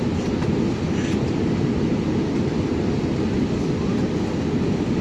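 Steady low cabin noise inside an Airbus A330-300 airliner: a constant rush of engine and airflow noise.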